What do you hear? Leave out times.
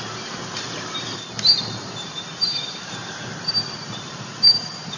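Birds chirping over a steady low background hum.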